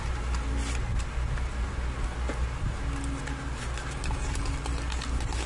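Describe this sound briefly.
Hands opening a small paperboard box and unfolding the paper leaflet inside: scattered light clicks, taps and crinkles, over a steady low hum.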